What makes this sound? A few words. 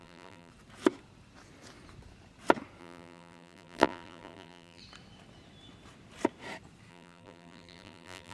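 knife chopping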